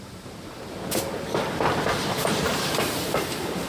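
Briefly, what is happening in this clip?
Steam whistle of German class 64 tank locomotive 64 250.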